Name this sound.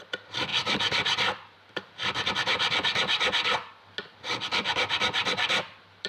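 fret file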